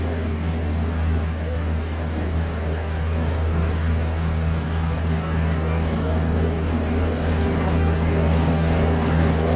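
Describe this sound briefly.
Steady low engine-like hum.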